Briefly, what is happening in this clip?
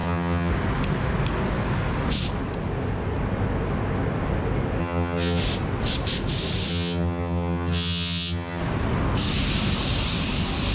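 Compressed-air paint spray gun hissing as it sprays basecoat: a few short trigger pulls.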